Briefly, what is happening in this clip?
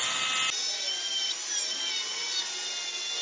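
A power tool or workshop machine running with a steady, high whine over a hiss.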